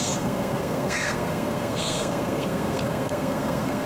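A bird giving three short calls about a second apart, over a steady outdoor background hiss.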